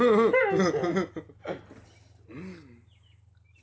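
A man's loud, high-pitched laughter with a fast-wavering pitch for about a second and a half, then two short bursts of laughter.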